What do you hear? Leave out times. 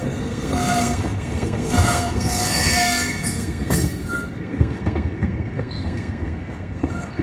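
Freight train of tank cars rolling past with a steady rumble.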